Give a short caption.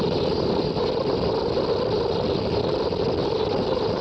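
Ultrasonic quilting machine running, a loud steady mechanical drone with a strong hum.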